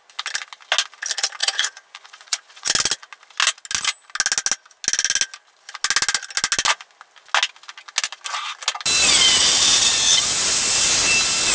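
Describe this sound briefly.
Metal tools clinking and rattling on the Land Rover axles.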